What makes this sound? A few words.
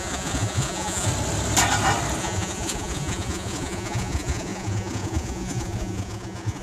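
combine harvester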